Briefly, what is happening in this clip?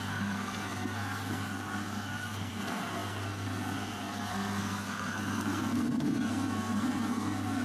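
Electric boilie dough mixer running: the motor hums steadily while its six-finger shaft churns sticky dough in a stainless steel pot.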